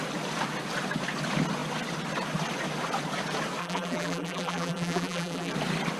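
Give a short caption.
Water rushing and splashing along the hulls of a Corsair F-27 trimaran sailing under spinnaker, a steady wash with small splashes, as the boat moves along at speed.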